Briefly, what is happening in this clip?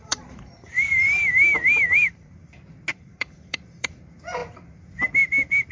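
Whistling.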